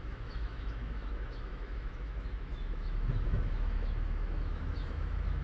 all the mornings of the ... - jun 1 2013 saturday 07:22